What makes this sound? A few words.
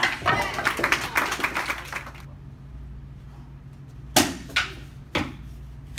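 board breaking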